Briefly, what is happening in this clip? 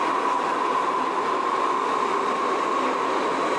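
R62A subway train at the platform: a two-tone door chime.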